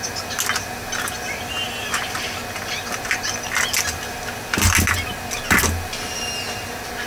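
Small clicks and taps from handling a makeup compact and an eyeliner pencil, with a few louder knocks and bumps about four and a half and five and a half seconds in.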